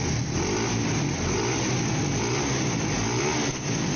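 Honda CG motorcycle with a 230 cc single-cylinder OHC engine (CRF 230 type, 66 × 66 mm) running loud, its revs rising and falling with throttle blips.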